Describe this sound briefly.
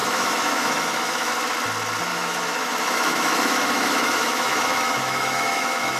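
Mini lathe running, its carbide tool taking an interrupted facing cut on a square aluminium block spinning in a four-jaw chuck. The sound is steady.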